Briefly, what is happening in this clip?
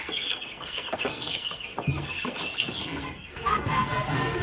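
A brood of young chickens cheeping constantly, many short high peeps overlapping, with a few dull knocks among them.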